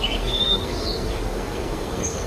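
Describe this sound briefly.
Small birds chirping and trilling repeatedly over a faint steady background hiss.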